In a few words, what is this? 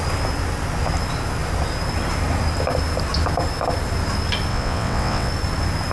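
food preparation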